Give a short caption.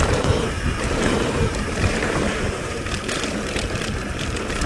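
Mountain bike riding fast down a dirt singletrack: wind rushing over the camera microphone over a steady rumble of knobby tyres on packed dirt, with the bike rattling.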